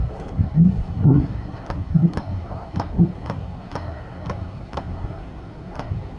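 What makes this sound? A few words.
computer keyboard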